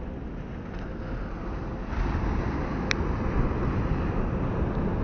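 Surf breaking on a sandy beach, with wind buffeting the microphone; the wash of the waves grows louder about two seconds in. A single sharp click sounds about three seconds in.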